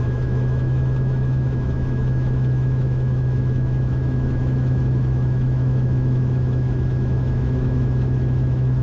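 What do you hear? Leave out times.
Twin Pratt & Whitney PT6A turboprops of a Beechcraft King Air at takeoff power, heard from the cockpit: a steady deep propeller drone with a steady high turbine whine.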